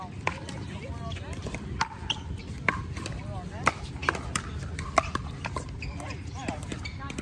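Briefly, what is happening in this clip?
Sharp pops of pickleball paddles striking a plastic ball, irregularly spaced, with faint voices underneath.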